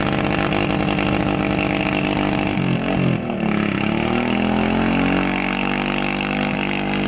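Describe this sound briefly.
Vehicle engine held at high revs during a burnout, with the spinning rear tyre squealing steadily.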